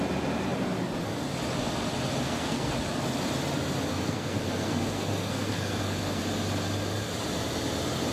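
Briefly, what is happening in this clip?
Fendt 936 Vario tractor's six-cylinder diesel engine running steadily under load, hooked to a Veenhuis slurry tanker.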